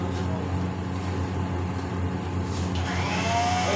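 Steady low hum of a running machine, even and unbroken.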